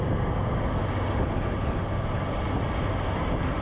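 Golf cart driving along a paved road: a steady low drone of the cart running with road and air noise and no letup.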